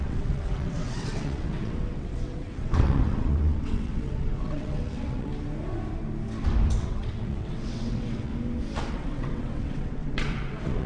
Altes Gymnasium, Oldenburg, Deutschland - enry hall ambience
Altes Gymnasium Oldenburg, entry hall, ambience, sounds of a reheasal from the concert hall above
(Sony PCM D50, Primo EM172)